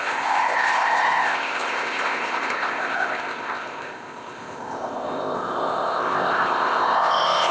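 Studio audience applauding, with scattered voices calling out over it; the applause dips about halfway through, then builds and is loudest near the end.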